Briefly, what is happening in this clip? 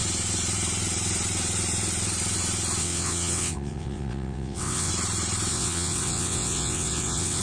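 Airbrush spraying varnish in long hissing passes.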